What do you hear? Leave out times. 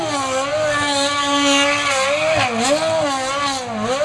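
Renault Formula One car's V8 engine at high revs while spinning its rear tyres in donuts, the revs rising and falling constantly as the throttle is worked.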